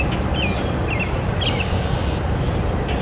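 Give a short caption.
Birds chirping in many short, quick notes, over a steady low rumble from the receding welded-rail train.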